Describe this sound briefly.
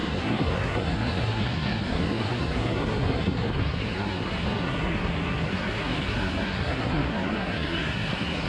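A motor vehicle's engine running under way, its pitch rising, dropping back and rising again several times as it accelerates through the gears, over steady road and engine noise.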